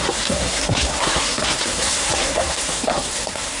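A man's shoes taking slow, uneven footsteps across a hall floor, a step about every half second, fairly faint over a steady low hiss.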